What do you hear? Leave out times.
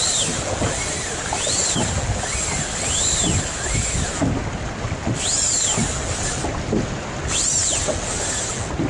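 Wind and choppy water around a small boat.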